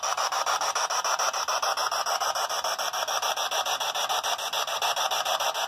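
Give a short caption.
Spirit box radio sweeping through stations: a steady hiss of static, finely chopped by the rapid station stepping.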